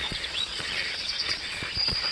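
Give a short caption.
Summer meadow ambience: birds chirping briefly and a steady high insect buzz, over a low rumble with scattered rustles and soft steps through the grass.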